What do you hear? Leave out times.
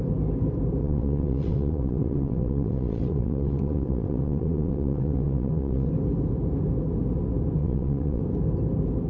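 Steady, deep cabin rumble of an Airbus A321 airliner on approach: engine and airflow noise heard from inside the passenger cabin, with a faint steady whine above it and a few faint ticks.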